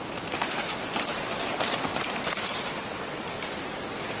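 Downhill mountain bike passing close on a dry dirt trail: tyres crunching and crackling over dirt and dry leaves, with clicks and rattles from the bike. It is loudest between about one and three seconds in, then fades.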